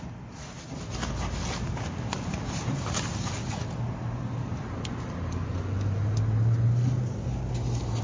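A low, steady rumble that swells about five seconds in, with a few light clicks and scrapes near the start as a CD case is pushed into an automated library return slot.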